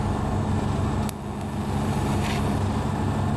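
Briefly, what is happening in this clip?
TIG welding arc on steel threaded rods, making a steady electrical buzz as the joint is heated and filler rod is fed in to fill the notches. Three sharp clicks and a few brief hissy swells come through over it.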